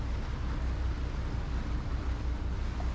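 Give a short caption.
Motorboat engine running steadily under way, with water rushing past the hull and a low rumble of wind on the microphone.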